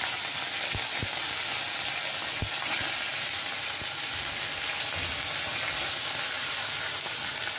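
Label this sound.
frying fish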